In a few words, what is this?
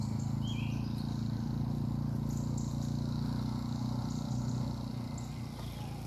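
generator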